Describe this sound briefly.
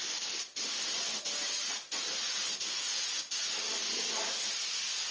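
Compressed-air gravity-feed paint spray gun spraying: a loud steady hiss of atomising air that breaks off for a moment several times as the trigger is let go and pulled again.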